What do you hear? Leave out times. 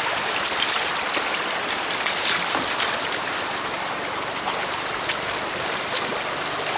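Shallow floodwater running steadily across a road.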